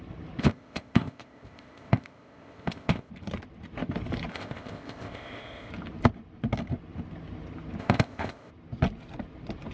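Clear plastic packing tape being picked at with the fingernails and peeled off a cardboard box, making irregular crackles and sharp snaps over a rough tearing rasp.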